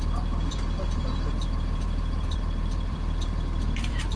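Bus engine idling with a steady low hum, heard from inside the bus, with a few faint clicks.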